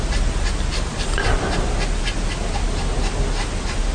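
Paintbrush loaded with acrylic paint scratching and scrubbing across the painting surface in short, quick strokes, about four a second; faint.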